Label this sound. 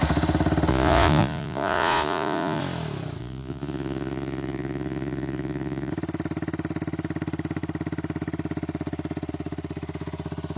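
motorcycle exhaust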